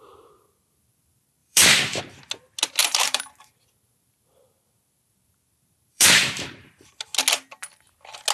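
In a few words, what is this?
rifle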